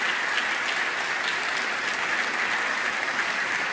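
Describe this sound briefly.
Sustained applause from a standing concert audience.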